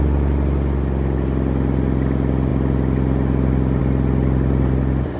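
International 9900 dump truck's diesel engine running steadily while the truck stands still. Near the end the engine note cuts off and a short, loud burst of noise follows.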